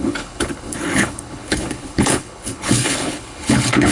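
Paper being rubbed down and handled on cardboard: soft rustling and scraping, with two louder crinkles, one about two seconds in and one near the end.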